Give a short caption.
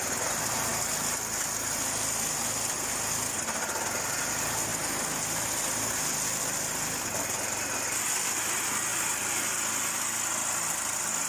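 A 4 hp single-cylinder push-mower engine running steadily on a homemade ride-on mower.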